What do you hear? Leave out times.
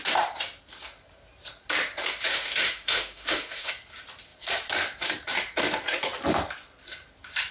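A deck of tarot cards being shuffled by hand: several bursts of rapid soft clicks and flicks as the cards slide and slap against each other, with short pauses between the bursts.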